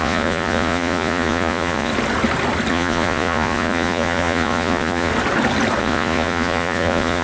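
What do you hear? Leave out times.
Shallow rocky stream flowing steadily, water splashing down a small cascade over boulders and running over a stony bed: an even, unbroken babble.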